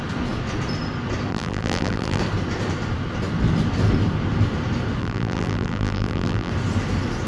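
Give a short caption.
Interior running noise of a 1987 thyristor-controlled Valmet-Strömberg MLNRV2 tram: a steady rumble of wheels on rails.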